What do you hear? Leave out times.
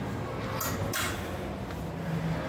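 Low steady background hum with sharp clicks as a suit jacket is put on.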